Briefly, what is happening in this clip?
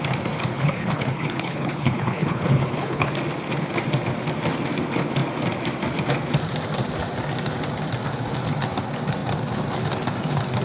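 Märklin model train running along metal track.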